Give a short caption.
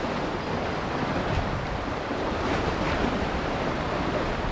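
Steady rush of wind buffeting the microphone mixed with water streaming and splashing along the hull of a sailboat sailing fast downwind.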